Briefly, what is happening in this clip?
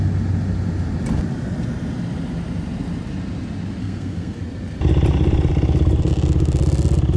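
Pickup truck driving along a road, heard from inside the cab.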